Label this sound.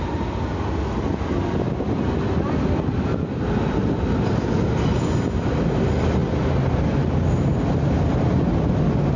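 train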